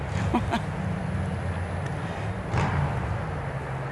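A man's short laugh, a couple of quick breathy bursts, followed by a steady low background rumble.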